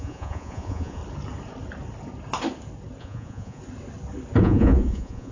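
Broth simmering and bubbling in a frying pan while a wooden spatula stirs it. A short scrape comes about two and a half seconds in, and a brief, loud, low push or thud of the spatula through the pan about four and a half seconds in.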